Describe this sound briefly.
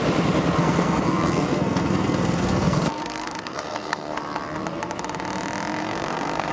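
Several motor scooter engines running and revving as riders move off.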